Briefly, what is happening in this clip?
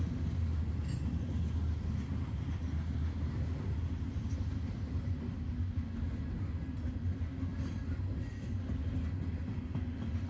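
Loaded CSX coal hopper cars rolling past close by: a loud, steady low rumble of steel wheels on the rails, with a few brief sharp high-pitched noises from the running gear.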